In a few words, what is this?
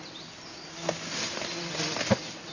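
rustling vegetation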